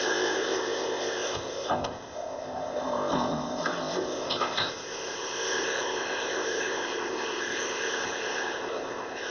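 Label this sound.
paper cutter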